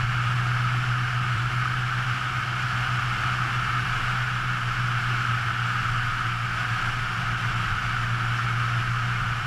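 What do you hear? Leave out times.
A 2013 Scion FR-S's 2.0-litre flat-four engine droning steadily at cruising speed under a steady hiss of wind and road noise.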